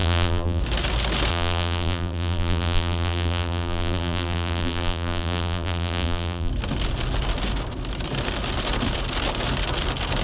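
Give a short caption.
Car driving on a road, heard from inside the cabin: a steady low engine and road rumble under a hiss of tyre and wind noise, the hiss dipping briefly now and then.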